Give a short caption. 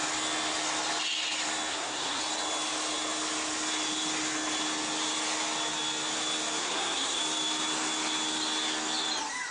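Pressure washer motor running with the hiss of its water jet while washing palm fronds.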